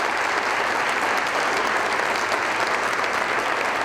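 A large seated audience applauding: many people clapping at once at a steady level.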